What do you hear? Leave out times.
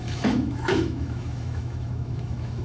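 Wooden flagpoles knocked into metal floor stands as the colors are posted: a few sharp knocks.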